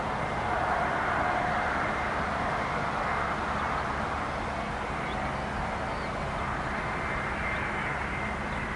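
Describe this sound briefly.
Airbus A321neo jet engines heard across an airfield as the airliner lands, a steady whine on approach.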